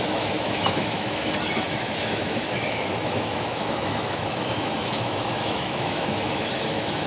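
Hitachi escalator running under a rider: a steady mechanical rumble from the moving steps, with one short sharp click about one and a half seconds in.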